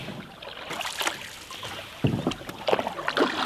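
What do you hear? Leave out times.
Canoe being paddled: paddle blades dipping and pulling through the water in irregular splashes, with water moving along the hull.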